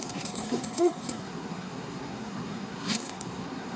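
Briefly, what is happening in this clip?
Two small dogs playing, a Morkie puppy and a white fluffy dog: faint jingling and clicks.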